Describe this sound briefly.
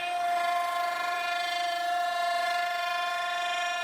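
CNC router spindle whining at a steady high pitch while a 1¼-inch surface planing bit cuts a spinning wooden blank on the five-axis turning center, with a light hiss of cutting.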